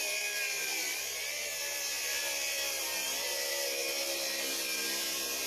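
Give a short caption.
Handheld electric sander running over a maple slab, its motor whine steady but wavering slightly in pitch.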